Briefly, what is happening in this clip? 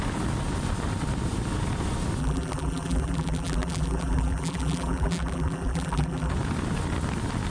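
Motorboat travelling on a river: a steady engine drone under heavy wind noise on the microphone.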